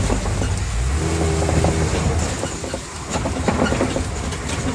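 Safari tour vehicle running over a rough track, heard from aboard: a steady low engine rumble with frequent rattles and knocks as it jolts along.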